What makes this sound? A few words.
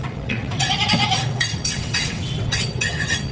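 goat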